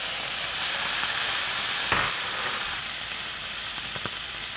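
Chopped roasted red peppers sizzling steadily in hot olive oil and butter in a cast-iron skillet while being stirred and spread across the pan, with a single knock about two seconds in.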